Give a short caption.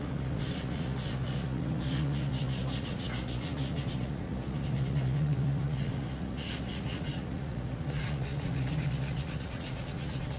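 Felt-tip marker scribbling on paper in rapid back-and-forth colouring strokes, coming in several spells with brief pauses.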